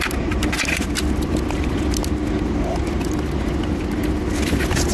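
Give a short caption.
Irregular light metallic clicks and clinks as a bolt is backed out of the engine with hand tools, over a steady low hum.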